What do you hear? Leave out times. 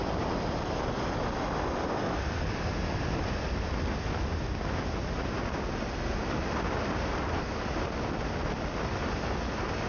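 Wind buffeting the microphone of a sport motorcycle riding at highway speed, a steady rumbling rush that surges a little, with the bike's engine and road noise blended underneath.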